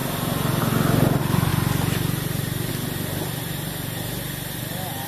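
A low, steady engine hum that swells louder about a second in and then eases back.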